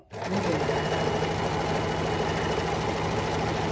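Electric household sewing machine starting up and then running at a steady speed, stitching a seam through knit velour fabric.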